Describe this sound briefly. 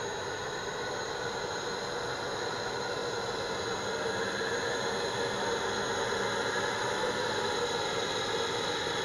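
Turbine-driven generator of a 2K12 Kub (SA-6) missile launcher running with a steady high whine, with the launcher's drives whirring as the missile rail slews round and elevates.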